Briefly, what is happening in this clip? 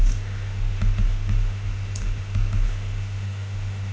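A stylus writing on a tablet screen: scattered light taps as the pen tip strikes the glass.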